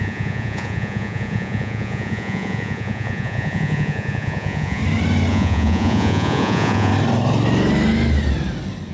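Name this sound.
motorcycle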